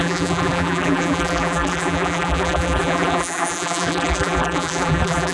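Light clicks and taps from an Alexandrine parakeet moving about on a bed, scattered mostly through the second half, over a steady background hiss.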